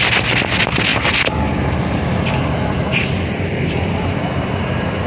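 Low, steady rumble of road traffic. It opens with a rapid run of sharp clicks lasting about a second and a half.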